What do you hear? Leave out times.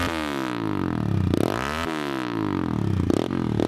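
A 110cc single-cylinder four-stroke pit bike engine running close to the exhaust.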